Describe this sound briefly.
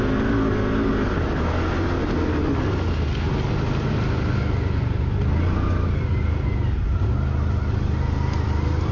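Quad bike (ATV) engine running on a trail, its note rising and falling with the throttle.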